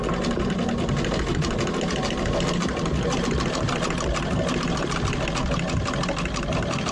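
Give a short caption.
Toyota sewing machine, almost 60 years old, stitching fabric.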